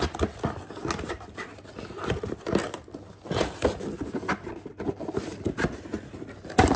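Corrugated cardboard packaging being handled: flaps and inserts scraping, rustling and knocking irregularly as an attachment is pulled out of the box, with a sharper knock near the end.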